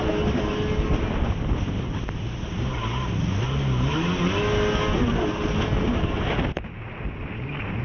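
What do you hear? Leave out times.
Yamaha SuperJet stand-up jet ski's two-stroke engine running hard, its pitch rising and falling several times as the throttle works through the race course, over a steady rush of water spray and wind.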